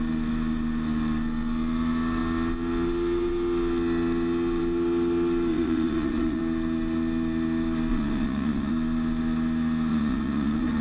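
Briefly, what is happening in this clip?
Sport motorcycle engine running under way at track speed.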